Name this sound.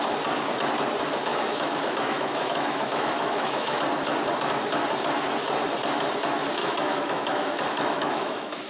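ankle rattles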